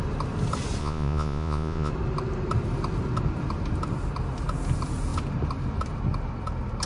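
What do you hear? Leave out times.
Car interior road noise while driving on a wet road: a steady low rumble of tyres and engine.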